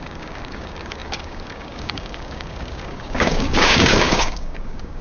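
A bicycle crashing to the ground as it is kicked out from under its rider: a loud clattering crash lasting about a second, starting a little past three seconds in, over a low steady rumble.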